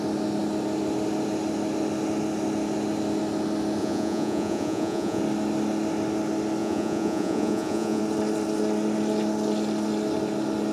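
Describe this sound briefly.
Pressure washer running steadily: a constant motor hum under the hiss of its water jet spraying onto the floor of a stone drainage trench, washing out mud and leaf litter.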